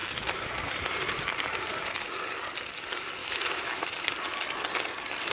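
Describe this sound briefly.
Outdoor ambience.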